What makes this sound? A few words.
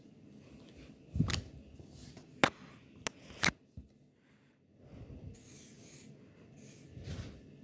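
marker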